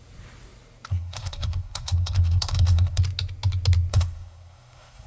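A computer keyboard being typed on: a quick run of clicking keys for about three seconds, starting a second in, with a low rumble beneath it.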